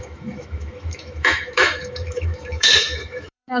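Metal clinks from steel cookware: three sharp strikes, the last the loudest, each with a short ring.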